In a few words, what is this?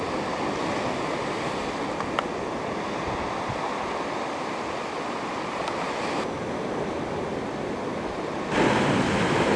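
surf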